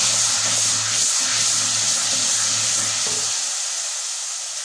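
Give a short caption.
Water just added to hot oil and spice masala in a clay handi, sizzling and hissing as it steams, slowly dying down while it is stirred. It is splashed in so the masala does not burn during frying.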